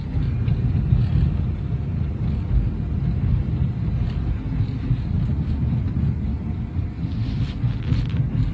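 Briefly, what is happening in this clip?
Steady low road and drivetrain rumble inside a moving 2013 Ford Fusion's cabin, with the rear seat folded and the sound deadening removed. No rattle or clack comes from the rear suspension: the play at the rear shock mount that caused it was cured by replacing the shock.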